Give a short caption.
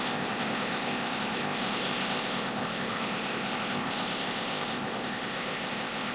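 Wide-format inkjet printer printing.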